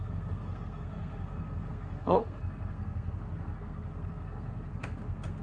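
Steady low machine hum from the CNC milling machine standing still, its program stalled rather than cutting. A man says a brief "oh" near the middle, and there is a faint click near the end.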